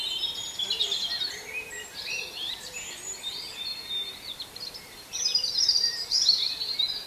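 Small songbirds twittering, with many quick chirps and trills overlapping, busier and louder near the end.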